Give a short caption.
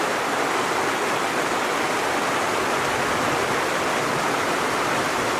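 Heavy rain falling steadily, a continuous even hiss that does not rise or fall.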